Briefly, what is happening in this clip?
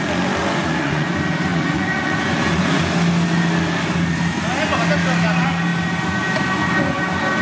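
A motor vehicle's engine running with a steady low hum that swells and fades, under the voices of people in the street.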